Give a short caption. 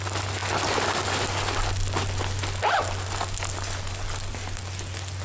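Breath blowing in short gusts into a smouldering tinder bundle to bring it to flame.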